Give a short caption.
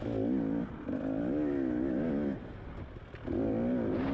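Racing motorcycle engine revving hard in repeated bursts, its pitch climbing and dropping over and over as the throttle opens and closes, with short dips between bursts, over a continuous rushing noise.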